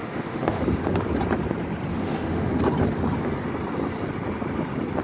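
Road and engine noise inside a moving car's cabin, a steady rumble.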